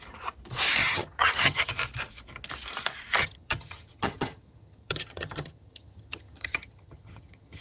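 Heavy craft paper being slid and handled on a plastic scoring board: a longer sliding rustle about half a second in, then scattered light taps and scratches of paper and tool.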